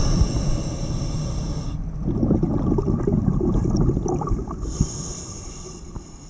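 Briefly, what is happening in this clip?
A scuba diver breathing underwater through a regulator.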